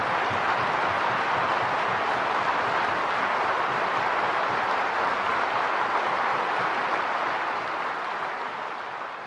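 Audience applauding, a dense steady clapping that slowly fades near the end.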